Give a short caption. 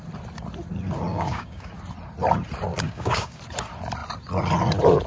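Two blue-coated dogs growling in play while tugging on a rope toy, in irregular bursts of low rumbling.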